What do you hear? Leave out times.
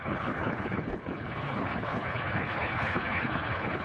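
Boeing 747-400's four jet engines at take-off thrust as the airliner accelerates down a wet runway.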